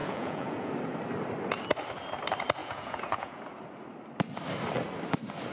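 Fireworks display: aerial shells bursting in several sharp bangs over a continuous dense crackle of bursting effects.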